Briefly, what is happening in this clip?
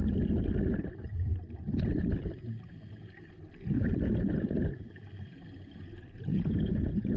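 Scuba regulator breathing underwater.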